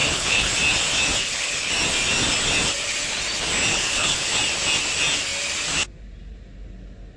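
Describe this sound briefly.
Handheld angle grinder with an abrasive disc grinding the steel of an old saw blade into a knife blank, running loud with a high whine over the grinding.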